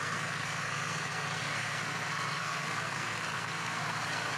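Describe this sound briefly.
Zetor Proxima 70 tractor's four-cylinder diesel engine running steadily under load while pulling a stubble cultivator through the soil.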